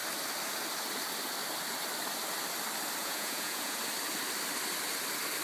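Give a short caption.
Waterfall plunging into a rock pool.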